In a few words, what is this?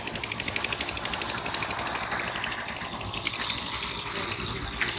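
engine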